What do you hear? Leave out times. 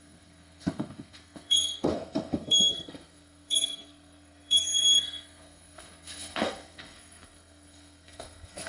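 Workout timer beeping a start countdown.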